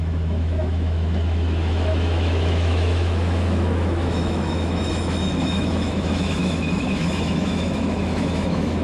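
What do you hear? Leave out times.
Narrow-gauge diesel locomotive of the Alishan Forest Railway hauling a cargo train: its engine drones steadily and grows louder as it approaches.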